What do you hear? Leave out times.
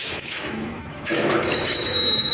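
Metal front gate being unlatched and pulled open.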